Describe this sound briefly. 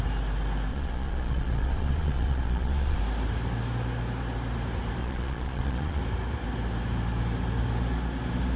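CrossCountry Voyager diesel multiple unit, its underfloor Cummins diesel engines running with a steady low drone.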